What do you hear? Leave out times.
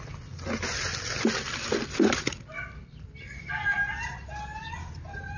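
Birds calling nearby.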